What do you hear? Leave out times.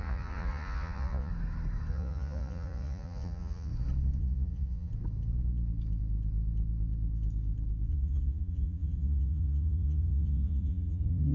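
Straight-piped 5.8 L V12 of a 2002 Mercedes-Benz S600 cruising.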